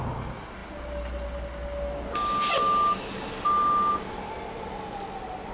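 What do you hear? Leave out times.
City street sound: a low traffic rumble with a siren wailing.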